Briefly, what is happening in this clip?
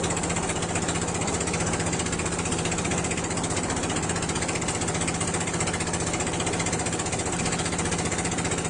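Engine of a motorized outrigger boat (bangka) running steadily under way, a loud, even drone with a constant low hum that doesn't change.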